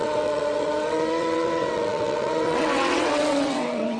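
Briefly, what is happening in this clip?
Drag-racing motorcycle engines. One bike sits at a low steady run.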